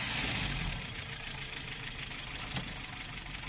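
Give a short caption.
1932 Citroën C4F's four-cylinder engine running as the car drives slowly, heard from inside the cabin.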